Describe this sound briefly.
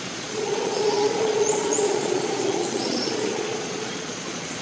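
Rainforest ambience: a steady high insect drone under scattered short bird chirps.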